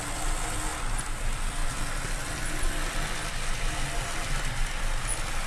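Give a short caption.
Model trains running on a layout: a steady rolling rumble of wheels and motors on metal track, with a few faint clicks.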